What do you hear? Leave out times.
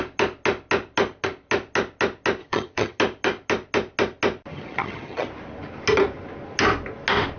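Hand file stroking across a brass part.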